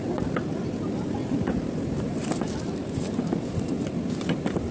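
Tableware set down and handled on a hard tabletop: a scattering of sharp knocks and clinks from glass, plastic tray and cutlery, the loudest about half a second in.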